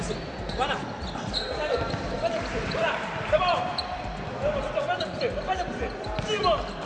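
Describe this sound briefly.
Basketballs bouncing on a wooden gym floor during drills, with voices calling out over the bouncing.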